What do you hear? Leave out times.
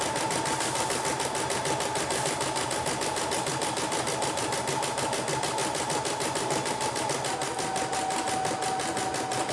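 CNY E960 embroidery machine stitching out a design.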